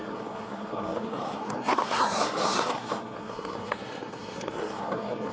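A brief rustling scrape close to the microphone, about one and a half seconds in and lasting about a second, the kind of noise made by handling the camera or clothing rubbing against it. It sits over a steady background murmur of people.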